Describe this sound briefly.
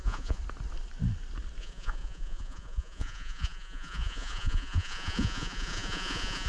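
Action camera underwater.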